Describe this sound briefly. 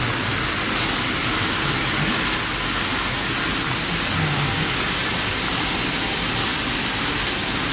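Several model trains running around the layout's tracks.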